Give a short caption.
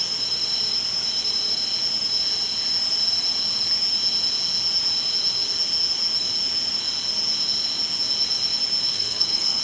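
A steady chorus of insects in tropical forest, several kinds trilling at once at different high pitches, one of them in a quick, even pulsing rhythm.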